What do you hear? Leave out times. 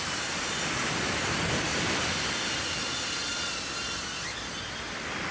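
BetaFPV cinewhoop drone's motors and propellers whirring.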